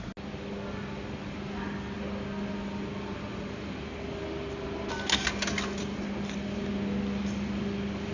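A steady low hum with a quick clatter of clicks about five seconds in, as a paper ticket is fed through an automatic ticket gate.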